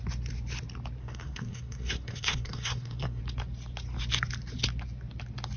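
Cat licking a lickable treat from a squeezed stick pouch: faint, irregular wet licking clicks, several a second, with a few louder smacks.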